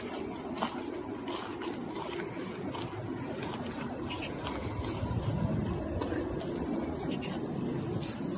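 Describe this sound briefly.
Steady high-pitched insect chorus.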